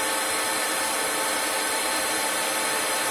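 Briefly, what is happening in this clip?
CNC lathe running and turning a metal part: a steady machine noise of high hiss with several steady whining tones from the spindle and cutting.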